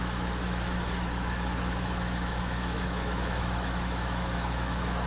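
Aquarium air pump running, giving a steady low hum, with the constant fizz of bubbles rising from an air-stone bar in the tank.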